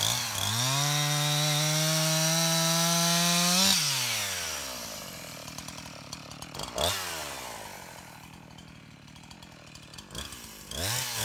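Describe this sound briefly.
Two-stroke chainsaw revved up and down in quick repeated blips, settling back to idle in between.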